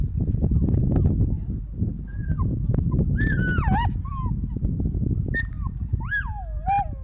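A dog whining and yelping: a run of high, sharply falling whimpers starting about two seconds in, growing louder, the loudest three near the end.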